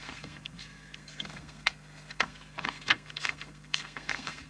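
Paper pages of a service manual being leafed through and handled: a run of irregular short rustles and clicks.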